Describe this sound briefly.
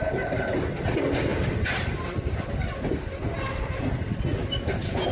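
Freight train being switched in a rail yard: a steady low rumble with irregular metallic knocks and brief squeals.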